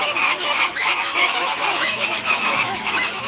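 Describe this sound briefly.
A large flock of flamingos calling continuously, many goose-like honks overlapping into a dense chatter.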